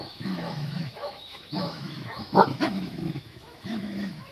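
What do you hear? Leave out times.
A group of Cardigan Welsh Corgis growling and grunting, many short low growls one after another, with a few sharper barks.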